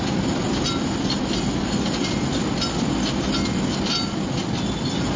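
Chain pulley block's hand chain clinking and rattling as the actuator casing is slowly lowered: scattered metallic clinks over steady industrial background noise.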